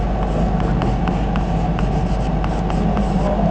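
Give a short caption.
Chalk writing on a blackboard: a continuous faint scratching, punctuated by many short, sharp taps as the chalk strikes and lifts between letters.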